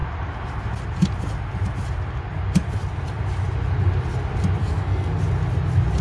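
Steady low rumble of a motor vehicle in the background, with a couple of light metallic clicks as the nut and washer are set by hand on the shock absorber's top stud.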